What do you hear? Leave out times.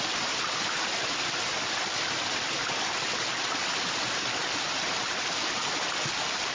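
Waterfall: a steady, unbroken rush of falling water, mostly a high hiss with little low rumble.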